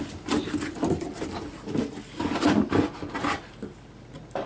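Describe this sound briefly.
Cardboard box handled by hand: the top flap of the box opened and folded back, with scattered knocks and scrapes of cardboard.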